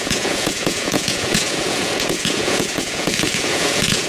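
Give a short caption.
Fireworks display.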